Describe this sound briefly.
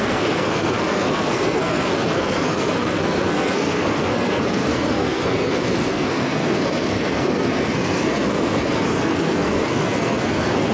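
River rapids rushing steadily over rocks, a constant wash of water.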